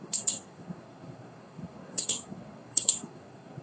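Computer mouse clicks: three quick double clicks, one near the start and two more in the second half.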